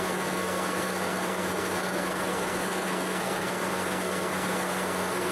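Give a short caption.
Refrigeration condensing unit cutting in: a click.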